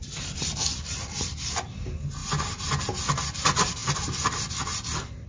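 A cloth rubbed rapidly back and forth over a chrome tap spout, scrubbing off hard-water scale stains. The strokes start about half a second in, pause briefly midway, and stop near the end.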